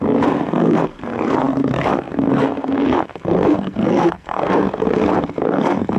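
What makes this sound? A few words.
footsteps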